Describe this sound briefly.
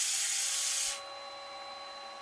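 CNC plasma cutter cutting 3 mm steel plate: the plasma arc and its air make a loud steady hiss.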